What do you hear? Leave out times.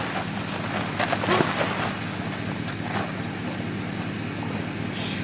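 Canvas tent being taken down: rustling of heavy fabric and scattered knocks.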